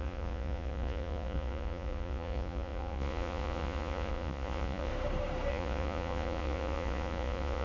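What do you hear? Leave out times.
Concrete boom pump truck running steadily at work: a deep diesel engine drone with a constant high hum over it.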